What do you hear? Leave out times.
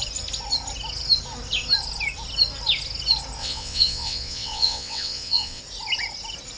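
Bush chorus: a steady high insect trill with many short, falling chirps scattered throughout.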